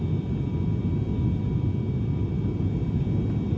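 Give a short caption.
Cabin noise inside an ATR turboprop airliner descending low on approach: a steady low rumble from its propellers and engines, with faint constant tones above it.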